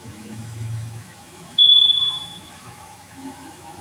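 A single high ping about two seconds in, starting suddenly and fading away over about a second, over a quiet room with a faint low rumble in the first second.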